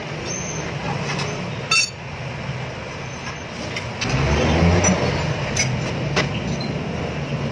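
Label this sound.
hand tools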